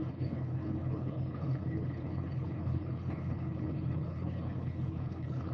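A steady low hum from a running motor, with an even background noise and no change in pitch or level.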